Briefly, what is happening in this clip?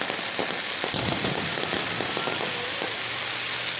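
Fireworks display: aerial shells bursting in a string of booms.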